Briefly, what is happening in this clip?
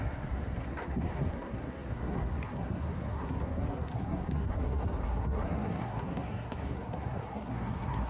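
Wind buffeting the microphone of a camera carried on a moving bicycle, with the rumble of the tyres on a paved path.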